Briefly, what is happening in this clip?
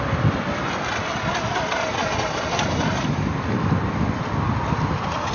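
Electric RC mono-hull speedboat on a 3S LiPo, its motor whining and hull hissing through spray as it planes across the water, swelling and fading as it runs nearer and farther.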